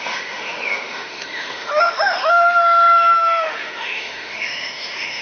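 A rooster crowing once, about one and a half seconds in, one long call lasting nearly two seconds, over small birds chirping throughout.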